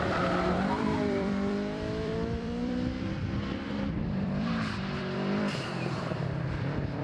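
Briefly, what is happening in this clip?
Cars being driven hard on a sprint circuit. The engines repeatedly rev up and drop back through gear changes and corners, with tyre squeal.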